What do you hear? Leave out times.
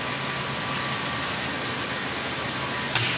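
Steady background hum and hiss of the store.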